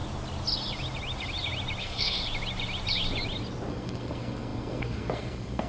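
A songbird singing a rapid run of repeated chirps, about five or six notes a second, that stops a little past halfway, over a faint steady low hum.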